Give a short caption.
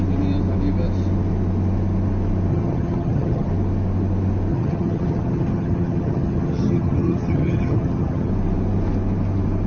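Steady engine drone and road noise inside a vehicle's cab while it cruises at an even speed.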